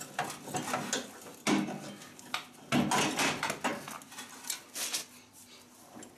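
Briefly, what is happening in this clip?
Metal tools and lawn tractor transaxle parts clinking and knocking in irregular taps and rattles.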